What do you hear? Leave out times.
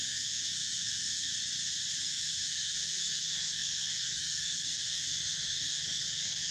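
A steady, unbroken chorus of insects droning in several high bands, with no pauses.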